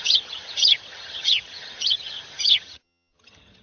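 A bird chirping five times, about every 0.6 seconds, each a short high note sliding down in pitch, over a steady hiss; it cuts off abruptly about three seconds in.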